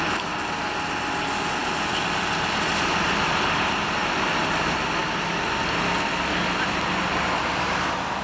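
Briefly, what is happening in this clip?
A fire engine running steadily at the scene, giving a continuous engine noise, with voices talking in the background.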